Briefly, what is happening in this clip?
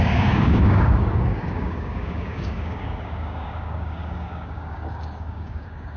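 A road vehicle passing close by.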